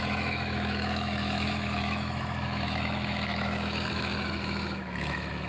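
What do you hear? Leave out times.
Off-road trial vehicle's engine running steadily under load as it drives through a muddy water pit and climbs the bank.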